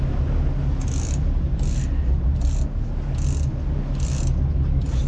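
Steady low rumble of the sportfishing boat's engine, with a short high-pitched rasp about every 0.8 seconds, six in all, from the fishing reels and line as the kite lines are stroked up and down by hand.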